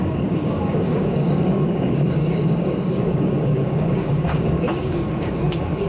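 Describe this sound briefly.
Keihan Main Line electric train heard from inside a passenger car, running at speed with a steady rumble of wheels and motors.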